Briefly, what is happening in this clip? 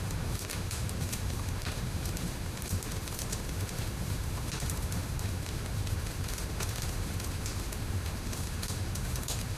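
Rain and fireplace ambience: a steady low rumble and hiss of rain under irregular sharp pops and crackles of burning wood, a few louder snaps standing out.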